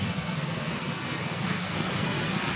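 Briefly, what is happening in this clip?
Street traffic noise.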